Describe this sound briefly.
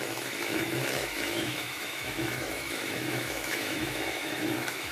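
Electric hand mixer running, its twin beaters whipping cake batter in a bowl, with frequent clatters of the beaters knocking against the side of the bowl.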